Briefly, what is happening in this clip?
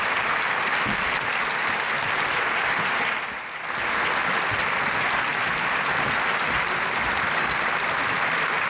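Large audience applauding steadily in a concert hall.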